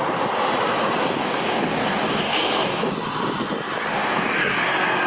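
Jet engines of a taxiing Airbus A330 airliner running at low thrust, a steady, even rushing noise.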